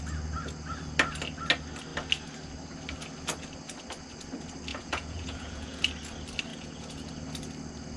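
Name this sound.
crow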